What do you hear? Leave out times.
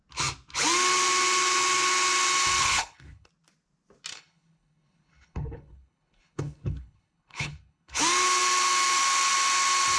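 Compact cordless electric screwdriver backing out screws from an RC buggy's chassis parts.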